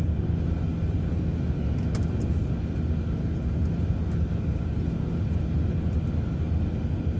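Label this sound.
vehicle interior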